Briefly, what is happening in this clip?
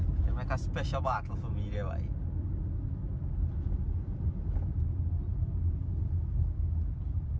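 Car driving along a road, heard from inside the cabin: a steady low road and engine rumble.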